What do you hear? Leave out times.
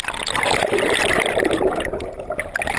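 Surf washing and gurgling around a GoPro held under the shallow water, heard muffled, with bubbles.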